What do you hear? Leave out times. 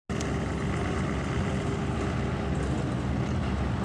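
Pickup truck towing a loaded flatbed trailer driving past at low speed.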